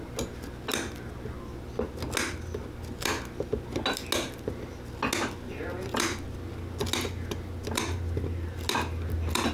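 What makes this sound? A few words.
nippers, sander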